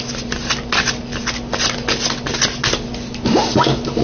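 A deck of tarot cards being shuffled by hand: a quick, uneven patter of card clicks, with a few louder strokes near the end.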